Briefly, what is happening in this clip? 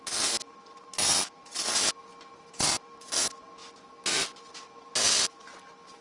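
MIG (wire-feed) welder laying short tack welds to fix steel bars onto steel washers.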